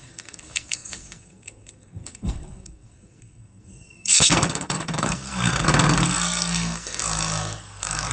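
A few light clicks, then a Beyblade (Xcalius X4) is launched into a plastic Beyblade Rush Stadium about four seconds in with one sharp crack. It spins on, with a continuous whirring scrape and a steady high whine against the stadium floor.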